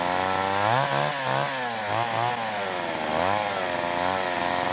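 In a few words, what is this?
chainsaw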